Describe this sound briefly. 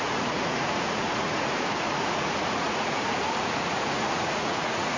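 Loud, steady rush of whitewater rapids pouring over rock ledges.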